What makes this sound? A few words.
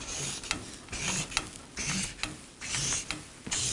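marker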